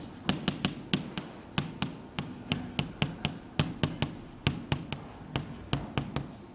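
Chalk tapping on a chalkboard while a line of handwriting is written: quick, uneven clicks, several a second, that stop a little before the end.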